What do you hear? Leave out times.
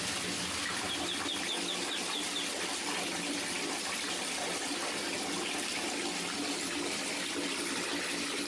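Water running steadily into a bathtub from the tap, with Muscovy ducklings peeping faintly.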